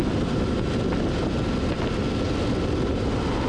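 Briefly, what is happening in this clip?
Motorcycle riding noise: steady wind rush on the microphone mixed with the bike's engine and road noise at cruising speed.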